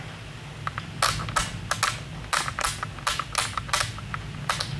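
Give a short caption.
Scattered sharp ticks of raindrops hitting the window glass.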